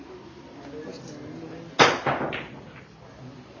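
A pool shot: the cue tip hits the cue ball hard about two seconds in with a sharp crack, followed within half a second by a couple of lighter clacks of the balls colliding.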